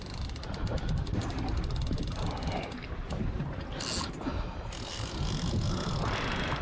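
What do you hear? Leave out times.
A fishing reel ratcheting and clicking as a hooked shark pulls on the line.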